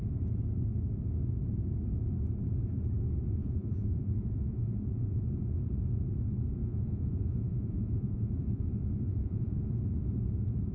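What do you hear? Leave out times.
Airbus A350-900's Rolls-Royce Trent XWB engines at takeoff thrust, heard inside the cabin as a steady, low rumble during liftoff and the initial climb.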